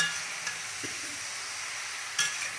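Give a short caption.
Food sizzling in a metal kadai while a metal spatula stirs raw chicken pieces into the vegetables. The spatula clinks sharply against the pan a few times.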